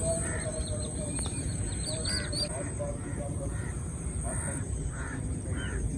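Birds calling: irregular short, repeated calls with a few higher chirps in between, over a faint steady high-pitched tone.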